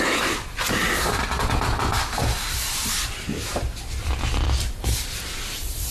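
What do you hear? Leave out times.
Pages of a large hardcover photo book being turned and smoothed by hand: papery rustles and swishes in several bouts, with a few sharp taps.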